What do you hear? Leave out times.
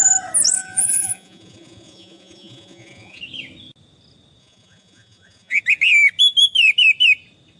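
Orange-headed thrush singing in separate phrases with pauses between them. Some phrases are long, rapid, chattering trills; others are short whistled notes that bend up and down in pitch.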